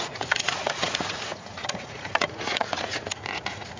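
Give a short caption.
Rustling.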